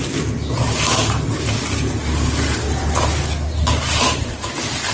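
A hand squeezing and mixing coarse-ground chana dal batter with chopped onions and herbs in a stainless-steel bowl: soft wet squishing and rustling, with a few louder squelches about a second in and again around three to four seconds in.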